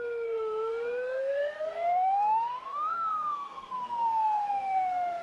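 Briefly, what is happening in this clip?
Handheld megaphone's built-in siren wailing in a slow cycle.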